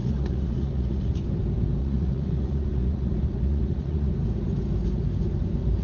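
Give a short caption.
Steady low rumble inside the cabin of an Airbus A330-300 taxiing, heard from a seat over the wing.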